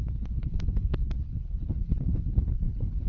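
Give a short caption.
Wind buffeting the microphone: a loud, gusting low rumble.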